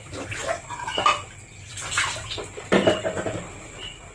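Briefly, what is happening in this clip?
Dishes being washed by hand: plates, bowls and pans clinking and knocking against each other with water splashing, in irregular bursts.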